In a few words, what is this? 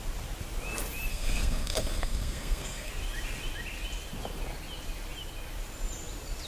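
handling noise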